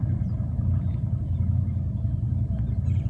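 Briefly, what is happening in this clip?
Motorboat engine droning steadily across the lake, with a few short bird chirps over it.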